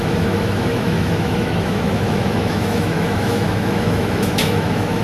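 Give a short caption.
Electric charcoal-grill blower fan running steadily with a constant hum, forcing air into the burning charcoal to fan it into flame. A few scattered sharp pops from the coals.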